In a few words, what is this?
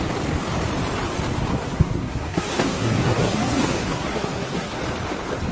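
wind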